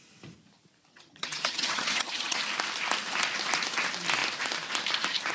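Audience applauding: after about a second and a half of quiet, many people start clapping and keep on steadily.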